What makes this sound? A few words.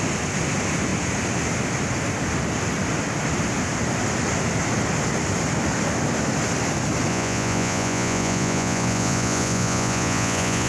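stream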